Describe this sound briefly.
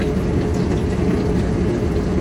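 Two cats eating wet cat food, with soft wet chewing and licking, one licking out an emptied stainless steel bowl.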